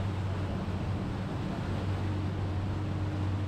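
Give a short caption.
Ski boat's engine running steadily under way, a constant low hum over the rush of water from the churning wake.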